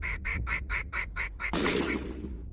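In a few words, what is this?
duck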